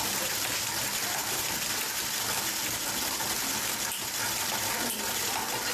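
Cordless drill running, spinning the drive of a wooden shake table, with the platform rattling and clattering in a fast continuous stream of clicks.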